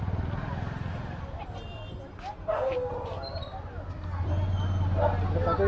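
Indistinct background voices over a steady low rumble, which grows louder in the second half.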